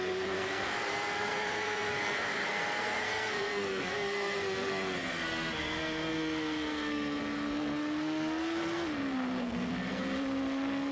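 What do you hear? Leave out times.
BMW S1000RR inline-four engine at high revs under racing throttle, its pitch rising and falling through the corners.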